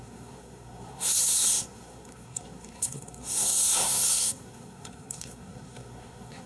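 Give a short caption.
A person slurping Jjapaghetti instant black-bean noodles.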